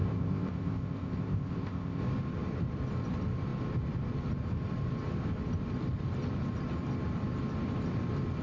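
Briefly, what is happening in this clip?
Cabin noise of an Airbus A350-900 taxiing, with Rolls-Royce Trent XWB engines at low taxi thrust: a steady low rumble with a steady high whine on top.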